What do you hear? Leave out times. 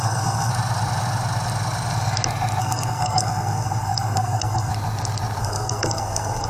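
Snowmobile engine running steadily under way, heard from on board the sled with track and snow noise.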